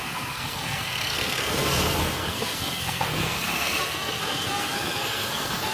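Low, steady rumble of road vehicles and engines that swells briefly about one and a half seconds in.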